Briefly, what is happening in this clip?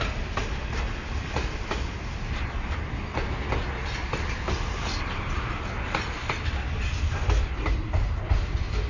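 Freight train wagons rolling past, a steady low rumble with wheels clicking over the rail joints.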